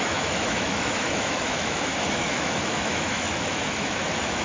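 Steady rush of flowing water, an even hiss with no rhythm or pitch.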